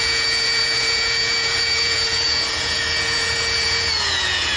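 Electric air pump running steadily with a constant whine over a low hum, then spinning down with a falling pitch about four seconds in.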